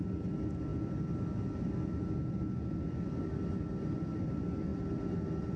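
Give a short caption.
Boeing 737-800's CFM56-7B jet engines spooling up to takeoff thrust, heard from a cabin seat over the wing.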